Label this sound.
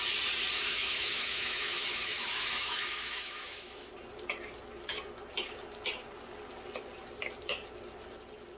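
frying meat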